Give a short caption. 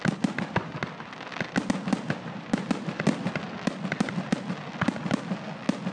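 Aerial fireworks bursting in quick succession.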